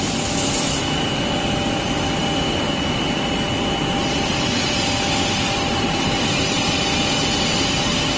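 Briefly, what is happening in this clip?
Automatic glass loading table and factory machinery running.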